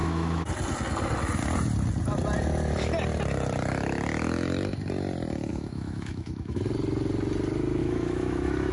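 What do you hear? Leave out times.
Dirt bike engines.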